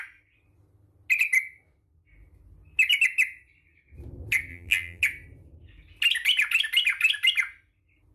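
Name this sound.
bulbul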